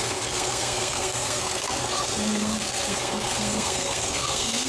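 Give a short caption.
Sliced onions with whole spices and ginger-garlic paste sizzling in hot oil in a frying pan: a steady hiss of frying.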